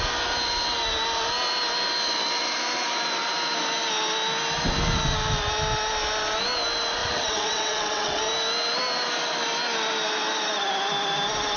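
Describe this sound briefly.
Milwaukee M18 Fuel cordless electric chainsaw cutting steadily through a dry fallen log, its motor whine wavering a little in pitch as the chain loads up in the wood.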